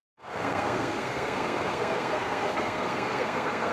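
Steam locomotive venting steam in a loud, steady hiss that starts about half a second in, with people's voices faintly in the background.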